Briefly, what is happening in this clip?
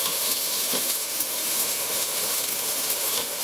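Smoked breakfast bacon sizzling and crackling steadily in a frying pan, while a metal fork turns the strips, scraping and tapping against the pan.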